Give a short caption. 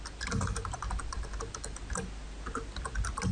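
Typing on a computer keyboard: irregular runs of key clicks with short pauses between words.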